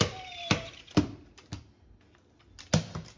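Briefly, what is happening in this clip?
A cockatoo playing with a plush toy on a hardwood floor: about six sharp taps and knocks at uneven intervals.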